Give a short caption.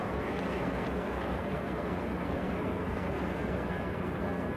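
Car ferry's diesel engines running steadily under way, a low hum over a rushing churn. It fades slightly as the ship pulls away.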